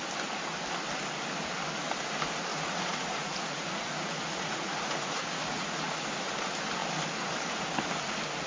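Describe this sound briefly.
Steady rain falling: an even hiss with scattered sharper ticks of single drops.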